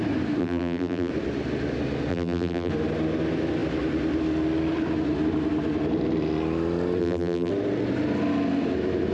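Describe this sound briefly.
A 2023 Yamaha MT-10's crossplane inline-four engine under way.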